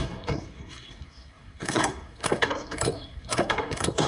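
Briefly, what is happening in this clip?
Irregular knocks, clicks and clunks from a stationary car with its engine off.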